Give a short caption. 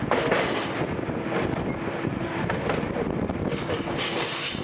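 Gakunan Railway 7000 series electric railcar running, heard from inside the car as a steady rumble and rattle of wheels on rails.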